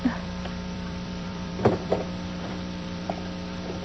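Steady low electrical mains hum in the soundtrack, with a few faint, brief sounds about two seconds in.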